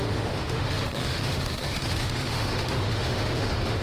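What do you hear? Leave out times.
Starship SN10's three Raptor engines during ascent.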